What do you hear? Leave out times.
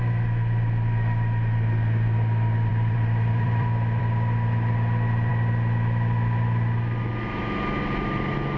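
Bell 47 G2 helicopter's Lycoming six-cylinder piston engine and main rotor running steadily, heard from the cockpit.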